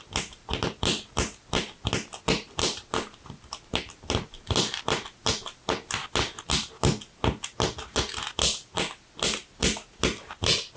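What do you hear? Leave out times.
Small black plastic LEGO chain links being snapped together one at a time into a chain.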